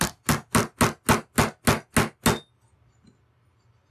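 Hammer tapping the firing-pin roll pin into a Ruger 10/22 bolt to seat it: nine quick, evenly spaced taps, about four a second, stopping about two and a half seconds in.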